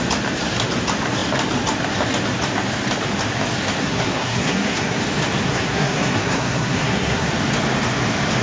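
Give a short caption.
Autobond Multi 76 thermal laminator with Heidelberg feed head and flying-knife cross cutter running at production speed, laminating 5 mil PET film on both sides and cutting sheets flush at about 4600 sheets an hour. Steady mechanical clatter.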